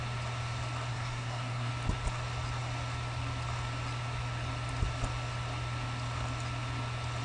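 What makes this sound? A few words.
mouse click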